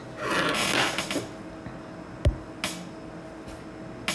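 A handful of light taps and clicks from a stylus on a tablet screen, spread unevenly, with a soft rush of noise just before the first sharp click and a dull low thump about halfway through.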